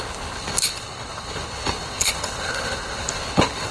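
Scissors snipping through the thread of a crochet doily: three separate snips about a second and a half apart, the last one fainter.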